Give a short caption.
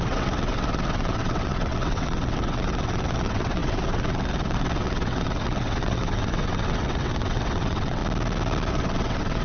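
Cabin noise of a Eurocopter EC130 EcoStar helicopter in forward flight: the rotor and single turboshaft engine make a loud, steady drone with faint high whines held over it.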